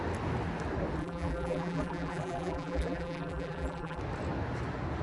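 A spinning fishing reel being cranked to wind in line, heard only as a few faint ticks over a steady low outdoor rumble.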